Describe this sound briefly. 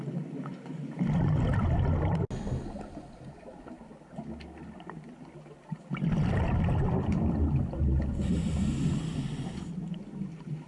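A scuba diver breathing underwater through a regulator.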